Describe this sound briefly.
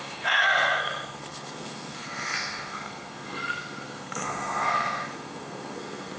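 A man's breathy exhalations close to the microphone, four short ones, the first the loudest.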